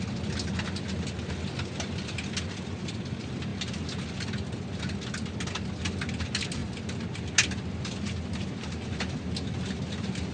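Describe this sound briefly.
Car tyres rolling over a gravel road strewn with pebbles: a steady low rumble under a continuous crunching hiss, with scattered sharp clicks from stones.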